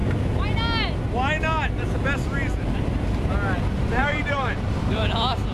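Loud, steady drone of a jump plane's engine and propeller, heard from inside the cabin, with raised voices coming through it in short bursts.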